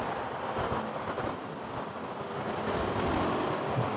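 Steady noise of passing vehicle traffic, getting a little louder about three seconds in.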